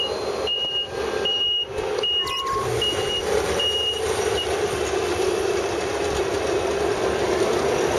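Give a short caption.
Reversing alarm beeping at an even rate over a combine harvester's running engine.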